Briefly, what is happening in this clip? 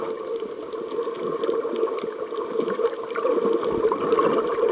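Muffled underwater rushing and bubbling heard through a submerged ContourRoam2 action camera, a steady wash of water noise dotted with small crackles and knocks.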